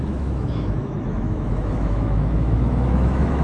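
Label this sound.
road traffic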